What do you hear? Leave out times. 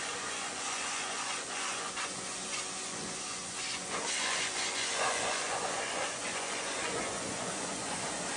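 Pressure washer rinsing soap off a motorcycle.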